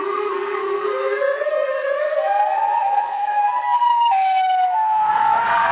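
Siren Head's siren call: a siren-like wail that climbs in small steps for about four seconds, then steps back down a little. A rushing noise joins it about five seconds in.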